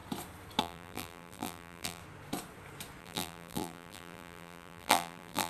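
A stainless steel spoon knocking and scraping against a steel bowl while stirring a dry flour-and-chopped-vegetable mix: short clinks about two a second, with two louder ones near the end.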